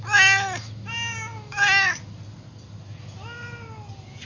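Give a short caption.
Domestic cats meowing over and over, about a dozen separate meows with short gaps between them: hungry cats crying for food. A steady low hum runs underneath.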